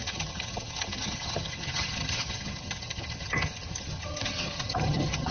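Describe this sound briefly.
Diced bacon and smoked sausage sizzling in a hot frying pan.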